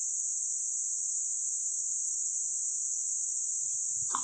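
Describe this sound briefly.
Insects singing in a steady high-pitched drone.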